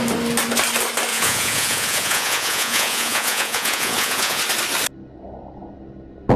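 A loud, dense crackling noise for about five seconds that cuts off suddenly. About a second and a half later comes one sharp bang, the loudest sound: a CRT television's picture tube breaking.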